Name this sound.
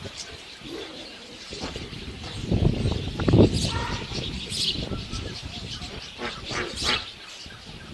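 bird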